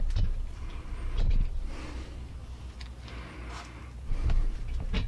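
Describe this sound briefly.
About half a dozen dull knocks and thumps at irregular intervals.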